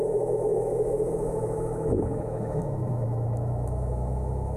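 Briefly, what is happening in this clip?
Muffled underwater sound picked up by a camera held in the water: a low rumble with scattered short knocks and thumps.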